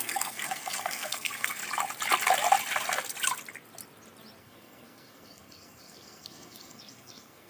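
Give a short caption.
Water from a spring pipe running into a full steel bucket, a faint steady trickle.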